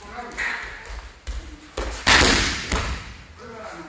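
An aikido partner's body lands on tatami mats with one loud thud a little past the middle, after a couple of lighter knocks on the mat.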